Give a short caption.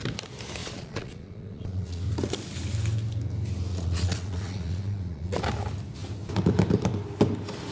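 Hands handling paper and cardboard craft pieces: irregular rustling and crinkling of paper and cellophane bags with light taps and scrapes on cardboard, over a low steady hum.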